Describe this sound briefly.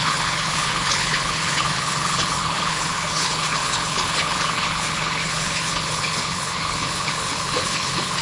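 Steady low hum with a hiss over it, with faint rubbing as a hand wipes marker off a whiteboard.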